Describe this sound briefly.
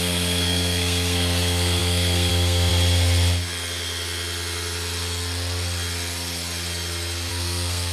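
Small machine polisher with a mini pad running steadily on car paint: a steady motor hum with a high whine.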